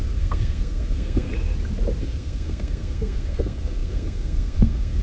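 Steady low rumble of wind and sea around a small open boat, with scattered small knocks and clicks and one louder knock near the end.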